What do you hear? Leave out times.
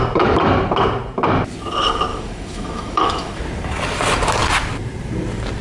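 A wrench working the bolts of an old cast-iron bench vise: irregular metallic clicks, knocks and scrapes, with a few sharper knocks among them.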